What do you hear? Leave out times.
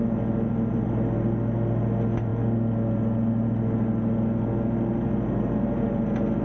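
Wright Intensity 36-inch stand-on mower's gas engine running steadily while mowing, its hum swelling and easing slightly.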